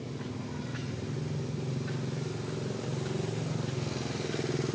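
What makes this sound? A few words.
motorcycle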